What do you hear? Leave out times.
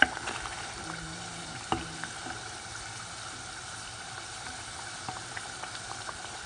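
Fish curry bubbling in a pot.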